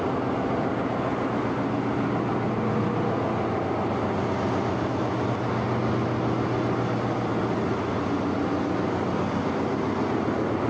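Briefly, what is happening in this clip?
Ship's engine-room machinery running.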